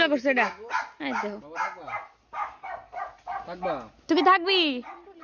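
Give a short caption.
Several people talking and calling out in raised, fairly high-pitched voices, with short pauses between phrases and no clear words.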